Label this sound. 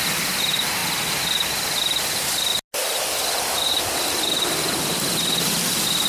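insect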